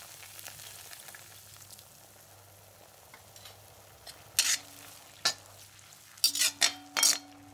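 Onions sizzling gently in a black kadai while a cornflour-and-water slurry is stirred in with a perforated steel skimmer. The skimmer scrapes and clinks sharply against the pan several times in the second half, the loudest cluster about six to seven seconds in.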